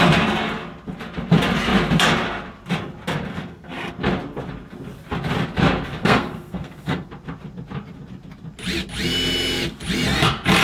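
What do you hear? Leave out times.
Power drill run in short bursts among scattered knocks.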